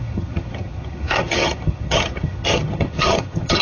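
Ratcheting socket wrench with a 9/32 socket, clicking in short strokes about twice a second as it backs out a wheel well liner bolt.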